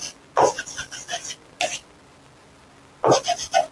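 A marker writing on a board: faint, short strokes in several separate bursts with pauses between.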